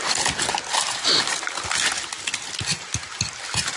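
Close, irregular wet clicks and smacks of someone eating sticky rice by hand, chewing and handling the rice, several a second. One louder short squeak, falling in pitch, comes about a second in.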